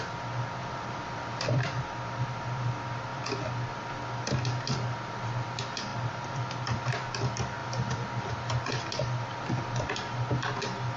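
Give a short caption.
Computer mouse clicks and keyboard keystrokes, irregular and often in quick runs, over a steady faint electrical hum.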